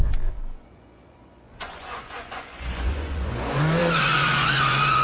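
A loud, sudden boom that sweeps down in pitch, then a few sharp knocks about two seconds in. After that a car engine starts and revs up, rising in pitch, then holds steady with a high wavering squeal over it.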